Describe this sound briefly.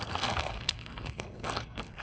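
A person eating a chip butty close to the microphone.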